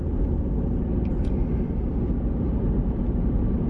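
A car's running noise heard from inside its cabin: a steady low rumble.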